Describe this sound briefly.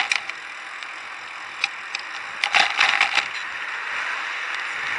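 Bicycle ridden along a paved city street: a steady rush of tyre and wind noise, broken by sharp rattles and knocks from the bike and its handlebar camera mount going over bumps.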